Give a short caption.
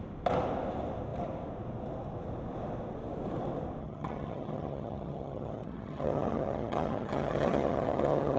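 Skateboard wheels rolling over a concrete skatepark bowl, the rolling rising and falling as the riders carve the transitions.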